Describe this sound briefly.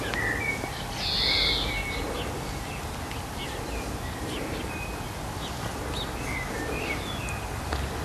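Outdoor ambience with many short, high bird chirps scattered throughout.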